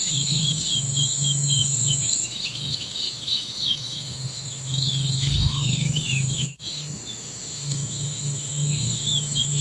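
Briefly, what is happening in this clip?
Sparrow nestlings giving rapid, high-pitched begging chirps at the nest, over a steady high whine like crickets. The sound breaks off briefly at a few cuts.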